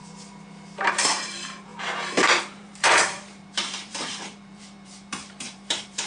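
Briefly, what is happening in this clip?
Metal spoon clinking and scraping against a frying pan in several separate strokes, stirring a powdery sugar and potassium nitrate mixture, over a steady low hum.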